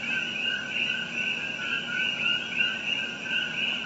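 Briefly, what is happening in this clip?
Chorus of many coqui frogs calling over one another: a dense, unbroken stream of two-note "co-qui" calls.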